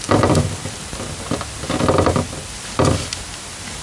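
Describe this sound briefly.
Domestic ducklings feeding from saucers of crumbly food: their bills tap and click on the plates and the wooden table.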